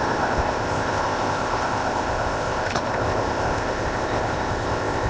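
Steady rushing of flowing water in a small channel, with one sharp click a little past halfway.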